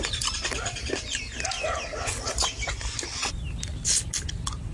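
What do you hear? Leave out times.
Close-up eating sounds of fried rice field crab: wet chewing with crackling crunches of shell.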